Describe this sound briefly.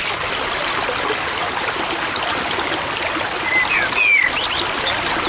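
River water rushing steadily.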